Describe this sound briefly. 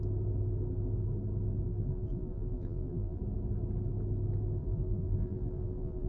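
Tesla Model 3's front fan under the bonnet running steadily during the service-menu thermal performance test, a steady hum heard from inside the cabin.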